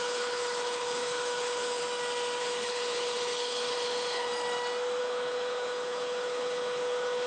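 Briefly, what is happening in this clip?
A few light wooden knocks.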